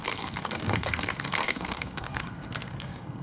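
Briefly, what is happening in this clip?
Thin clear plastic bag crinkling and crackling as hands open it and pull out a sprue of clear plastic parts.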